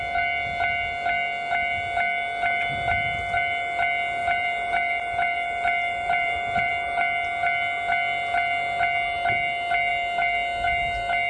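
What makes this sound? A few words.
crossing bell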